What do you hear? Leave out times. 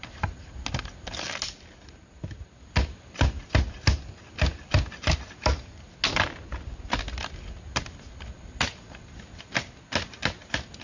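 Machete blade striking a green bamboo pole in quick repeated chops, scoring and cracking the culm so it can be split open into flat strips.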